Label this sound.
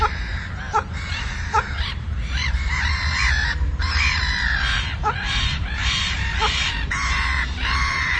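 waterfowl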